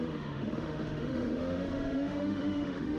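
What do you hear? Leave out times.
Racing motorcycle engine under load, its revs climbing and dropping again and again, over steady riding noise.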